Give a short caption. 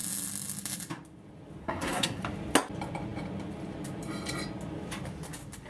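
Steel-fabrication sounds in short cuts.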